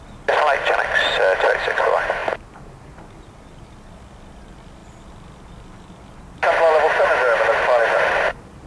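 Two short air-traffic-control radio transmissions, each a clipped voice heard through a narrow radio band and lasting about two seconds, the first about half a second in and the second near the end. A faint steady hiss lies between them.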